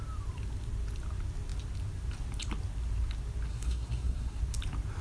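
A person chewing a mouthful of spicy ramen noodles, with scattered wet mouth clicks and smacks over a steady low hum, and a short breath near the end.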